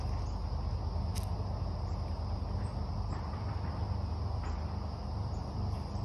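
Steady outdoor ambience: a continuous high insect drone over a low, even rumble, with a few faint clicks.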